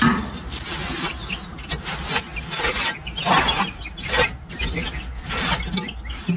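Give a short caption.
Birds chirping over a low wind rumble on the microphone, with rag-wiping and handling noises from a rusty cast iron Dutch oven.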